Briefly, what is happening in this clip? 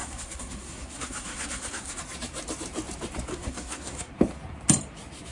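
Water-dampened goat-hair brush swept rapidly back and forth over a freshly waxed leather shoe, a quick run of rubbing strokes; this wet brushing evens out the wax shine.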